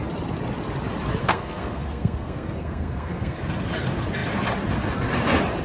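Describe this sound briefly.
Roller coaster car rolling down a spiral track around a tower, its wheels giving a steady rumble on the steel rails, with a few sharp clacks along the way.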